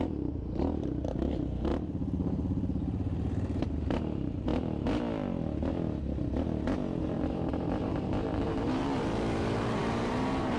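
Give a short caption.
Yamaha Raptor 700R quad's single-cylinder engine, fitted with an aftermarket Monster exhaust, running as the quad is ridden, with frequent short knocks.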